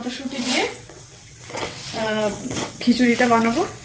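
A woman speaking in short phrases, with a pause of about a second in the middle.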